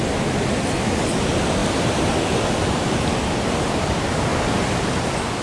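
Ocean surf washing on the beach, a steady rushing hiss that eases a little near the end.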